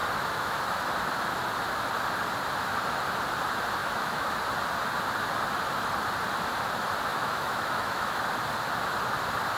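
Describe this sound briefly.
Waterfall: falling water making a steady, unbroken rush.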